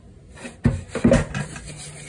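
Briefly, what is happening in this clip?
Hands rolling and patting balls of mocha steamed-bun dough on a floured wooden cutting board: soft rubbing with irregular dull knocks on the board.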